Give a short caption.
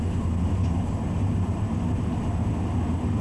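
Steady low rumble of a train running along the track, heard from inside the driver's cab, growing slightly louder over the stretch.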